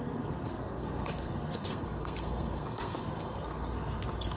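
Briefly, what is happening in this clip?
Tennis ball struck by rackets during a doubles rally.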